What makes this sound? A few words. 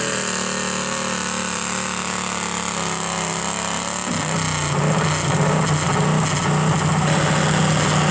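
garden tractor engine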